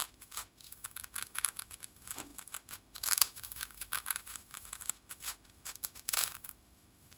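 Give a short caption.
Senegal parrot crunching a prawn cracker in its beak.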